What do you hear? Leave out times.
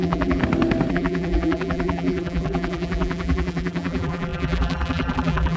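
Helicopter rotor blades chopping in a fast, even beat over a steady engine drone.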